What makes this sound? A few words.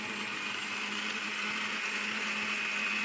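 blender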